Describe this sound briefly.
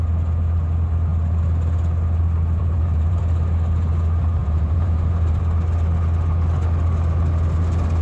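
New Holland 1545 rice combine harvester's diesel engine running steadily as the tracked machine drives by at close range, a loud deep hum.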